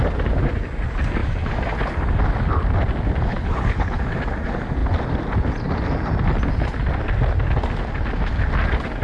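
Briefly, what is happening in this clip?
Wind rushing over the camera's microphone together with the continuous rattle, tyre noise and small knocks of an enduro mountain bike descending a dirt trail at speed.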